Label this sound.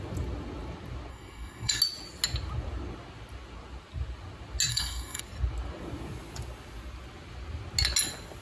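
spoon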